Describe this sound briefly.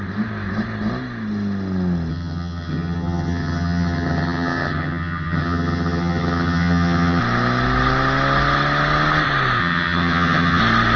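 A 1990 Peugeot 205 Roland Garros's four-cylinder engine and exhaust pulling away and accelerating through the gears. The pitch climbs in each gear and drops at every shift.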